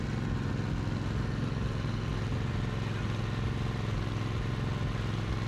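Small petrol engine of a floating pump running steadily, pumping out the remaining water from the drained river section.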